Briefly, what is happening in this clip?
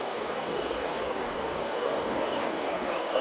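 Shallow rocky stream rushing and splashing over boulders in small cascades.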